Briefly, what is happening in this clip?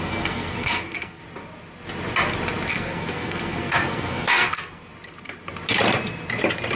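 Hammer blows on the metal end cap of a motorcycle muffler, setting rivets: a few separate strikes.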